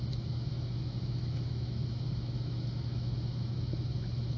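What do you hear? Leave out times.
Steady low room hum, with a couple of faint ticks from steel tweezers handling lock pins in a brass cylinder.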